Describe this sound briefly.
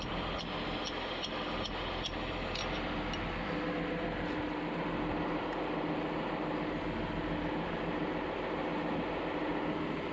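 John Deere 710D backhoe's diesel engine running steadily.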